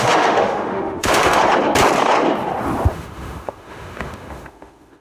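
Three shotgun blasts in quick succession, the first at the start and two more about a second later, each trailing off in echo.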